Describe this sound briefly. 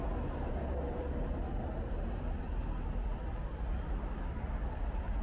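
Steady city traffic noise on rain-wet roads: a low rumble of engines with tyre hiss, swelling a little now and then as vehicles pass.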